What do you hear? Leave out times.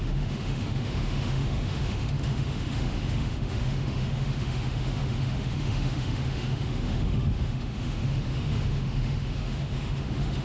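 Heavy rain falling on a car's roof and windshield, heard from inside the cabin, over a steady low rumble of the engine and tyres on the wet road.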